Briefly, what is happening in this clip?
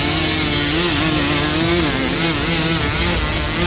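Dirt bike engines revving hard, their pitch rising and falling quickly and constantly as riders work their way up a rough forest trail.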